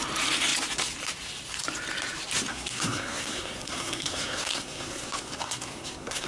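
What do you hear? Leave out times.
Sheet of cloth-backed sandpaper rustling and crinkling as it is handled and wrapped around a wooden sanding drum to check its length, with scattered sharp clicks and taps.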